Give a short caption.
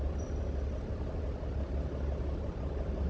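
Diesel engine of a DR2300-class railcar heard from on board, a steady low drone as the car runs along the museum track.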